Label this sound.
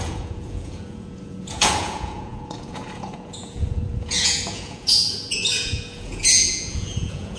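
lovebird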